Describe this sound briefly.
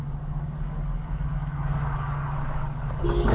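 Car engine running steadily, heard from inside the car, building a little as it pulls away.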